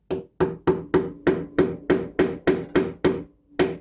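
Small ball-peen hammer tapping a press-fit part into a Greenfield No. 0 tap wrench handle: a quick run of light strikes, about four a second, each with a short metallic ring.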